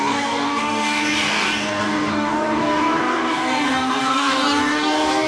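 Several mini sprint race cars running hard around a dirt oval, their engines overlapping at different pitches that rise and fall as the cars pass through the turn.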